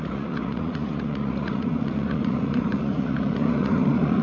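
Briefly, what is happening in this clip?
An approaching car's engine and tyre drone, growing steadily louder as it closes in. Faint regular clicks run under it.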